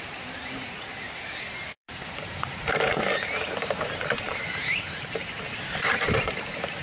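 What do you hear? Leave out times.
Rustling and scattered sharp clicks and taps as live red swamp crayfish are shaken out of a mesh trap bag into a glass jar, their shells and claws knocking on the glass.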